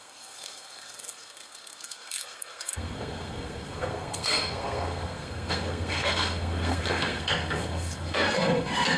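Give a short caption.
Scattered metal clanks and knocks from tools and steel on a vise.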